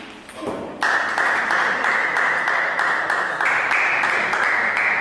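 Spectators applauding after a table tennis point. A dense patter of clapping swells sharply about half a second in, holds steady, and fades near the end.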